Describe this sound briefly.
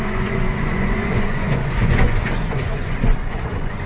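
Heavy diesel vehicle heard from inside its cab while driving over a rough dirt haul road, the engine drone mixed with cab rattles and knocks.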